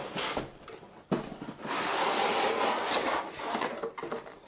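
Cardboard packaging of a large boxed toy being opened and handled: a sharp snap a little over a second in, then a long rubbing scrape and further rustling.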